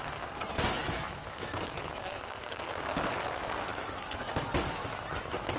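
A fireworks display going off in quick succession: a dense crackle with many sharp bangs, the loudest about half a second in and again about four and a half seconds in.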